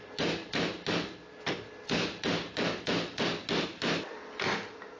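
Rapid hammer taps, about three sharp strikes a second, knocking the over-tightened expander bolt of a handlebar mirror mount further in so the stuck mirror will come out; the taps stop shortly before the end.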